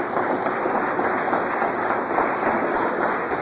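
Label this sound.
applause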